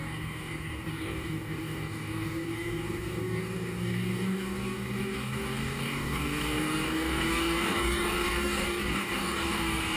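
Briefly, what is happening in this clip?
Motorcycle engine running at road speed, with wind rushing over the microphone.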